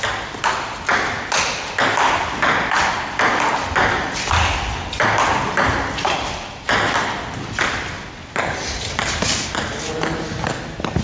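Table tennis rally: the ball clicks sharply off rubber bats and the table, about two hits a second, each click echoing in a large sports hall. The hits turn smaller and quicker near the end.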